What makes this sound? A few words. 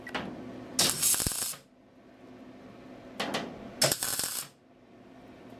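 welder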